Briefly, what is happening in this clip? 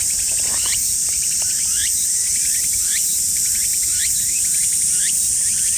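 Loud, steady high-pitched drone of insects.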